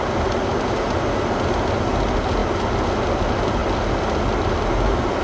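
Snowplow and sander trucks driving along a snow-covered road: a steady, even rumble of heavy truck engines and tyres.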